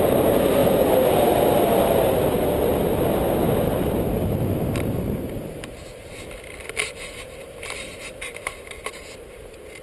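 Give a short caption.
Wind buffeting an action camera's microphone in a tandem paraglider flight.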